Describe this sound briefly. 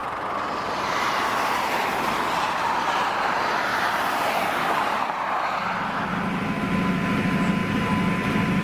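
New Holland tractor's diesel engine running steadily under load as it pulls a trail groomer, a low, even drone heard from inside the cab.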